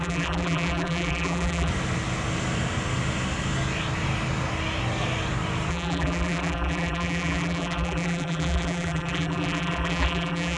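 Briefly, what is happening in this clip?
Electric heat gun running steadily, its fan blowing hot air over window tint film to shrink it to the curve of a car windshield before fitting.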